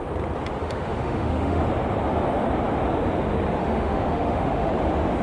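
Jet engines of a twin-engine airliner rolling out along the runway just after touchdown: a steady rumble that swells about a second in, then cuts off suddenly at the end.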